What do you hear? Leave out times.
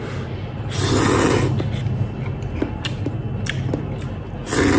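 A person slurping instant noodles.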